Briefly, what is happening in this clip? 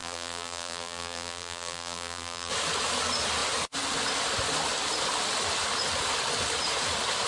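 Water from a wooden flume pouring onto a turning wooden waterwheel and splashing down, a steady rushing flow.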